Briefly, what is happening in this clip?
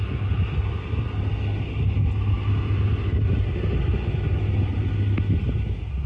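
John Deere 4955 tractor's diesel engine running steadily under load as it pulls a 30 ft air drill, a faint low drone.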